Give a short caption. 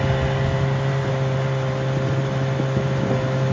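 1993 25 hp Mercury two-cylinder two-stroke outboard running steadily at speed, its note holding even, with water rushing in the wake. The engine now runs smoothly at high revs without bogging, its ignition coils freshly replaced.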